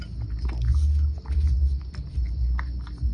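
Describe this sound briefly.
A cat crunching and chewing dry kibble from a dish, a steady run of repeated bites with small crisp clicks.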